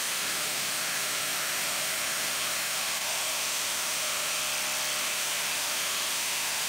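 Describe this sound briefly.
Ryobi P238 18V brushless impact driver hammering without a break as it drives a long half-inch lag screw into a wooden log under heavy load.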